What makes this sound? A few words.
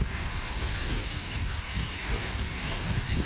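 train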